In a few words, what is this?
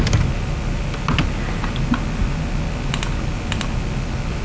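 keyboard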